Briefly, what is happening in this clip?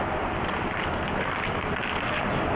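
Footsteps on asphalt, a handful of irregular scuffs and steps over steady outdoor background noise.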